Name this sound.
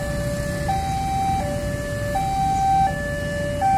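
level crossing alarm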